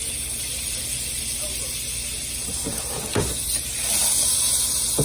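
Butter melting and sizzling in a hot nonstick frying pan: a steady high hiss that grows louder a little past the middle as the pan is swirled. A sharp knock comes just before then, and a smaller one near the end.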